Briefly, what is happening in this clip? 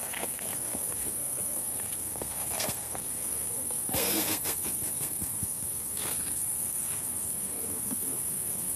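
Insects chirring steadily in a high, even hiss.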